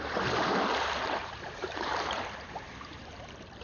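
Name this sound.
sea waves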